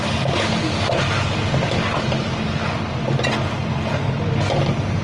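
Wooden spoon stirring sliced ridge gourd in a metal kadai, with scattered light knocks and scrapes against the pan over a faint steady hiss.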